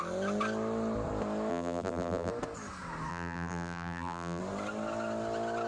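Nissan Silvia S15 doing a burnout: its Hankook rear tyres screech and hiss in wheelspin while the engine revs climb, sag back and climb again. A few sharp cracks come near the end.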